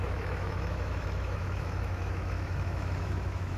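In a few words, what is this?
tractor engine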